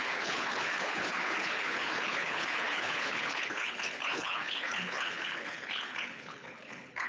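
Audience applause at the end of a lecture: full at first, then thinning into scattered separate claps that die away near the end.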